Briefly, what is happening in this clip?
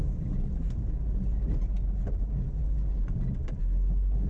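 A four-wheel-drive vehicle crawling slowly over a rocky dirt trail: a steady low engine and drivetrain rumble, with scattered short knocks and clicks from stones and suspension.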